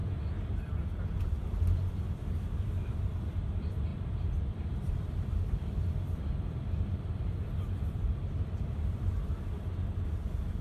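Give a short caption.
Coach driving, heard from inside the cabin: a steady low rumble of engine and road noise.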